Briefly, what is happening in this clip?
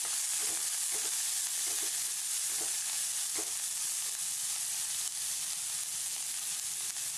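Chopped onion, green chilli, curry leaves and ginger sizzling in hot oil with peanuts and cashews, the tempering for upma frying steadily.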